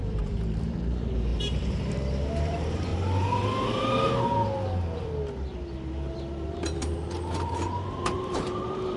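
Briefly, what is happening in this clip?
A motor vehicle running, its engine pitch slowly rising and falling several times over a low rumble.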